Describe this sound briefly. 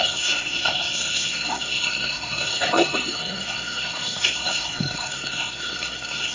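John Deere 5310 diesel tractor running steadily while it powers a tractor-mounted backhoe digging in sand, with a steady hydraulic whine. Sharp clanks and knocks from the boom and bucket come several times as the arm moves and the bucket digs.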